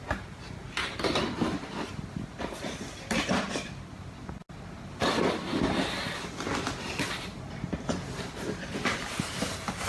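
Cardboard box and plastic wrapping being handled during unpacking: irregular rustling and crinkling with a few sharp knocks of cardboard.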